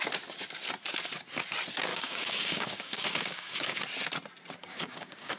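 Packing paper and cardboard rustling and crinkling as a hand rummages through a packed mailing box, with many short sharp crackles and clicks.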